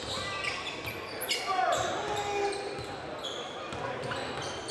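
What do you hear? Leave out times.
A basketball dribbled on a hardwood gym floor during live play, with players and spectators shouting and talking in the large gym.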